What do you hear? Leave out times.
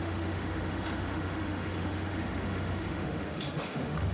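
Komatsu D31P crawler dozer's diesel engine running steadily with a deep hum while it pushes dirt.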